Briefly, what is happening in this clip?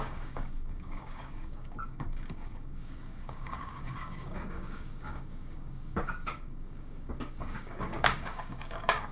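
A sealed trading-card hobby box being unwrapped and opened by hand: plastic wrap crinkling and tearing, and the cardboard box and lid being handled. Irregular knocks and taps run through it.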